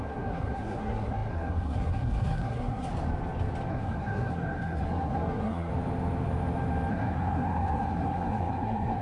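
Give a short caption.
A 2004 Solaris Urbino II 18 articulated bus standing with its engine running, heard from inside.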